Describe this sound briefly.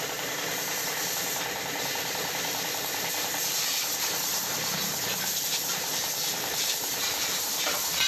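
A machine running steadily.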